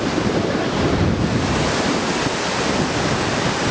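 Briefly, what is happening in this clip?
Heavy storm surf from a hurricane crashing and rushing up the beach, mixed with strong wind buffeting the microphone.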